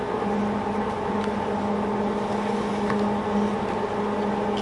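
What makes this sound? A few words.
welder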